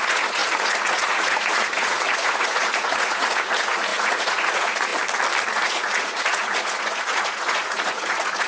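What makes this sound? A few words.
audience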